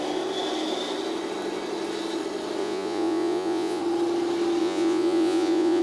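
Heng Long Tiger I RC tank driving slowly over rocks and turning: a steady mechanical whir that grows steadier and a little louder from about two and a half seconds in.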